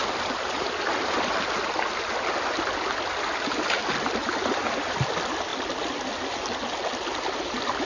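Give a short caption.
Shallow stream running steadily over rocks, with light splashing now and then as a corgi wades through it.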